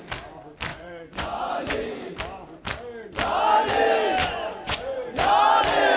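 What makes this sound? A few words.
chest beating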